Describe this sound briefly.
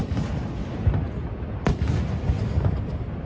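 Aerial fireworks shells bursting overhead.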